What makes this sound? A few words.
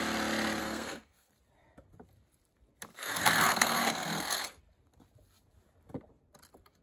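reciprocating saw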